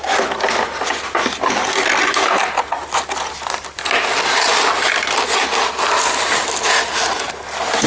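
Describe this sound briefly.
Cardboard packing insert rubbing and scraping against the inside of a desktop laser cutter as it is worked loose and pulled out, with a few sharp knocks.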